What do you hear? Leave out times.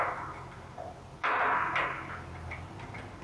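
Screwdriver working the small screws that fasten a dial gauge onto its metal adapter ring on the tank: about five sharp metallic clicks and scrapes, each with a short ringing tail.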